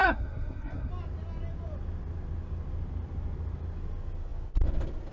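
A truck's diesel engine idling with a steady low rumble, heard from inside the cab. About four and a half seconds in there is a single loud thump.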